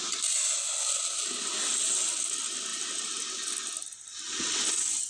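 Dry uncooked rice grains pouring in a stream from a plastic container into a metal pot: a continuous grainy hiss and rattle of grains landing on grains and metal, easing about three and a half seconds in and then swelling again.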